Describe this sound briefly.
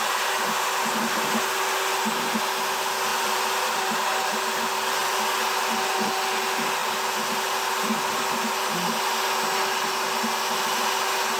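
Router on a CNC machine running at a steady high speed, a constant whine with a hiss, as its bit engraves letters into a wooden board.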